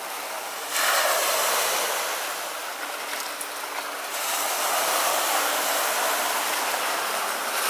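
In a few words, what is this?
ocean waves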